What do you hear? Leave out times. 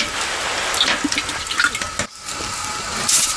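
A handful of small, sharp clicks and knocks.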